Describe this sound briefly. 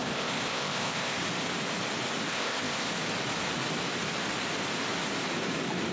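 Steady rain falling with an even hiss.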